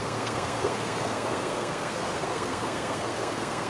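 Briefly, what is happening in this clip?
Steady, even rushing noise throughout.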